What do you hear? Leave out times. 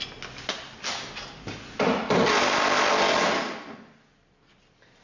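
Hand tools and plastic trim fasteners clicking and knocking as the minivan's grille and front trim are worked loose.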